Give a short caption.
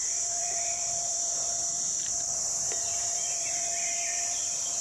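Woodland ambience with birds chirping throughout.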